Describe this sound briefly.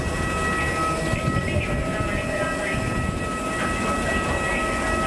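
Steady whine of aircraft turbines over a low rumble, several high pitches held level, as heard on an airport apron beside a parked airliner.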